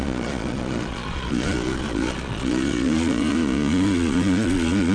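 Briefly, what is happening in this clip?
Husqvarna TE 250i single-cylinder two-stroke enduro engine under way, revving up and down over and over as the throttle is opened and closed on a dirt trail.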